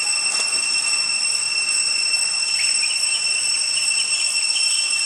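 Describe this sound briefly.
Cicadas droning in the forest: a steady, high-pitched buzz that holds without a break.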